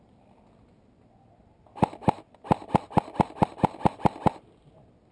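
Airsoft electric rifle fired in quick single shots: two shots, a short pause, then about nine more at four to five a second.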